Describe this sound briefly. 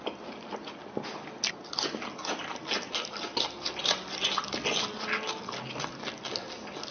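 A person chewing breaded fish and fried rice close up, eaten by hand: a steady run of quick, sharp mouth clicks and crunches.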